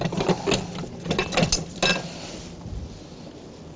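A few sharp clinks and knocks of glassware and kitchen utensils being handled, bunched in the first two seconds and then dying away.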